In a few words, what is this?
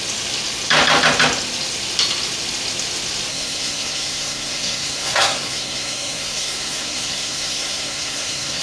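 frying pan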